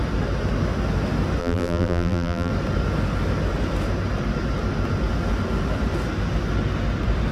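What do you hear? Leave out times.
Steady, loud drone of running machinery with a low hum beneath it, unchanging throughout.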